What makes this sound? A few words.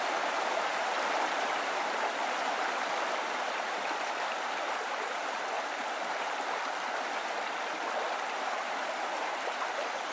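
stream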